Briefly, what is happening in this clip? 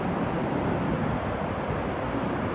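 Steady rushing roar of a large oil refinery fire, an even noise without distinct bangs.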